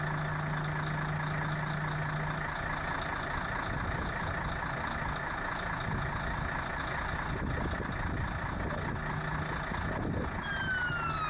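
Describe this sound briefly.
Container gantry crane at work: a steady machine hum.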